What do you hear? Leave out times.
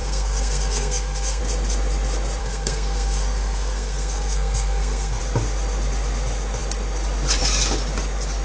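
Pencil scratching across drawing paper in quick, repeated strokes.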